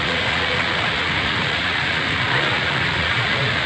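Steady, even rush of running water, as from a garden pond's water feature, with no distinct events.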